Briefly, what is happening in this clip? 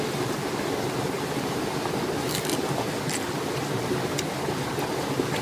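Steady rushing noise, like flowing water or wind, at an even level throughout.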